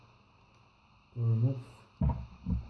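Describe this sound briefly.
Handling of a plastic laptop case on a wooden table.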